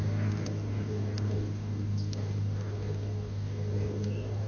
Genappe, Belgique - Ferns growing
A quite uncommon sound...
I was walking threw the forest. My attention was drawn to a strange sound in the pines, it was a permanent and strong cracking. I through of the pines, but, going near the trunks, I heard nothing. It was coming from the ground, into the ground or perhaps near the ground.
I through about insects, but digging, there were nothing special.
In fact, it's the ferns growing. Wishing to understand, I put a contact microphone into the ground, crackings were here too. Also, I went back in this forest by night, and there were nothing excerpt a beautiful moon. Crackings are here only with the sun, and (almost) only in the thick and dense heaps of dead ferns. Digging into, there's small green young ferns.
To record this sound, I simply put two binaural microphones in an heap of dead ferns. I guess the crackings comes from the new ferns, pushing hardly the ground into the humus.